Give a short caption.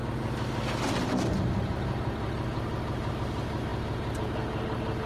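Scania T113 concrete mixer truck's 11-litre straight-six diesel idling steadily, with a few knocks and clanks.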